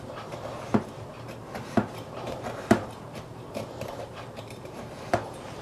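Two-pronged metal fork jabbed again and again into a baked sponge cake in a stainless steel tin, making holes for an orange drizzle: a series of light clicks, about one a second.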